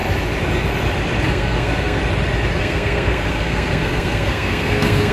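Steady low rumbling background noise with a faint hum.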